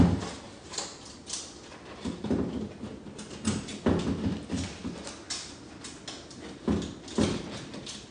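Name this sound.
picture frame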